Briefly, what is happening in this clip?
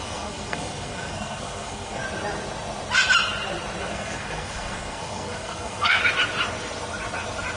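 Birds calling outdoors.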